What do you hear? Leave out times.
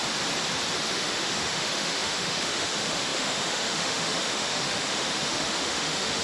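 Shallow rocky river flowing over stones.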